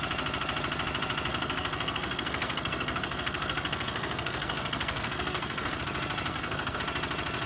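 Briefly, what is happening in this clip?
Single-cylinder diesel engine of a two-wheel walking tractor running steadily as the tractor drives along.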